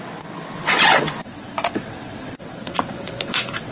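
Hands packing things into a quilted fabric tote bag: a brief rustle about a second in, a few light clicks, and one sharp click, the loudest sound, shortly before the end.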